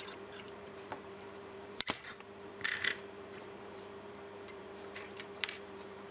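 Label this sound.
spot welder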